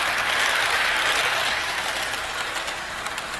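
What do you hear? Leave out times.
HO scale model train, a hyrail truck pulling freight cars, rolling along the track past the microphone.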